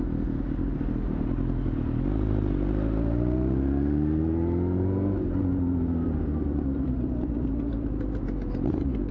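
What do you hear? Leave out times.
Suzuki GSX-R1000's inline-four engine running under way, heard from the rider's seat.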